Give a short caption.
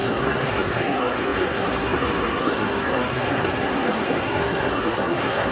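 Optimus Polaris liquid-fuel stove burner running at full flame under a Coleman far-infrared heater attachment: a steady, even rushing roar.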